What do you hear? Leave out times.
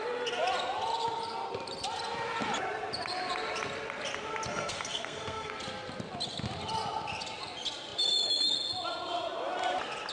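Basketball game on an indoor hardwood court: the ball dribbling and bouncing amid players' and crowd voices in a large hall.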